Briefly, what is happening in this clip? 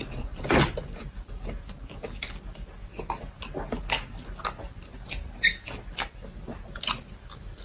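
Pizza being chewed close to the microphone: soft wet mouth clicks and crust crunching.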